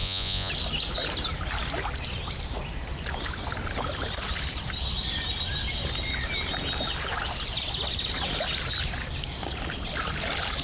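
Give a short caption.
Water splashing and lapping around a rubber boat as it is rowed with oars.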